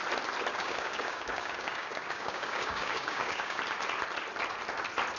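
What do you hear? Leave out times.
Audience applauding: many people clapping together in a steady, sustained round of applause.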